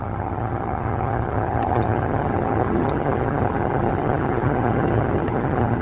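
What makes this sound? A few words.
engine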